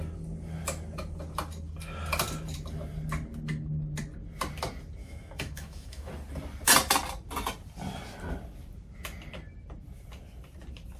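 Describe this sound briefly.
Small clicks, scrapes and knocks of wires, a hand tool and a new 3-way light switch being handled and connected at an electrical wall box. A few sharper knocks stand out.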